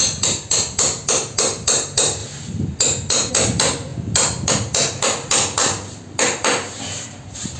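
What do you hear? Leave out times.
Hammer striking the nail of a metal pipe clamp that fixes the air conditioner's pipe run to the wall.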